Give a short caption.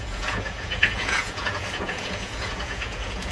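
A Class 153 unit's destination blind being wound through its destinations, the blind mechanism giving irregular clicks over a low steady hum.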